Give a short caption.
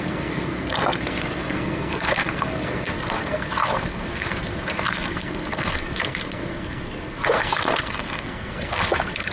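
Hands splashing and sloshing through shallow muddy water, groping in the mud for fish.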